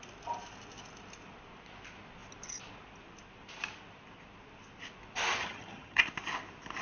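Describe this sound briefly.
Scattered light clicks, taps and rustles from hands handling kitchen things while fish is seasoned with salt.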